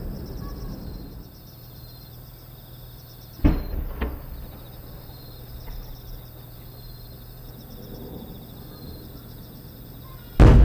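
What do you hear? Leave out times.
Aerial fireworks shells.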